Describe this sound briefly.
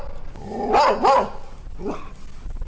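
A dog barking loudly and repeatedly, in a string of short barks, some coming in quick clusters.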